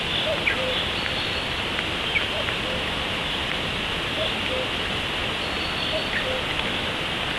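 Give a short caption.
Steady forest ambience hiss with faint, scattered calls and chirps of distant songbirds.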